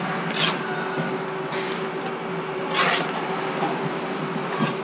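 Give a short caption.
Steel brick trowel scraping and cutting mortar on a spot board and against bricks, in scattered strokes with occasional sharp knocks, over a steady background hum.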